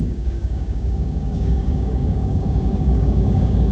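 Low, steady running rumble of a Moscow Central Circle "Lastochka" electric train, heard from inside the carriage as it rolls slowly out along a station platform. It grows gradually louder.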